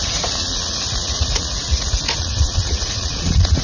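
Chopped sausage and pepper sizzling steadily in a frying pan, with a few faint clicks and a couple of low bumps near the end.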